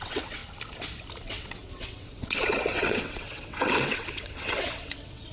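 Fish thrashing and splashing in a cast net as it is hauled to the pond's edge, in two loud bursts about halfway through, then a smaller splash.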